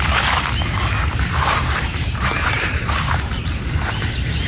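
Steady high-pitched drone of an insect chorus, with faint soft footsteps on grass.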